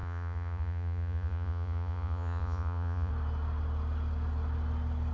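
Rollback tow truck's engine running at idle with the PTO engaged, giving a steady low rumble; a faint steady whine from the PTO-driven hydraulic system comes in about a second in.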